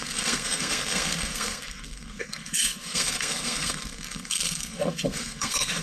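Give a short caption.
A few sharp clinks of kitchenware over a steady hiss.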